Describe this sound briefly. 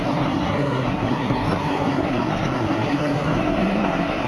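Inside a Keihan commuter train running through the underground Oto Line tunnel: the steady rumble of wheels and running gear fills the car.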